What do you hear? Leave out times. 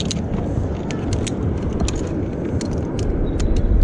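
Steel carabiners of a ropes-course safety lanyard clicking and clinking as they are handled and clipped.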